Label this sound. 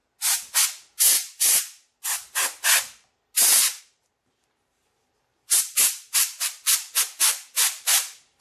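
air blow gun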